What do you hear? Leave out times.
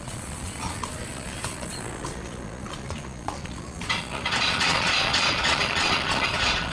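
A Labrador chewing a ball in its mouth.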